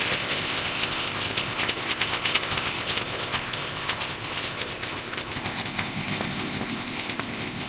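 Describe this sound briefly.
HO-scale model goods train running on the layout track.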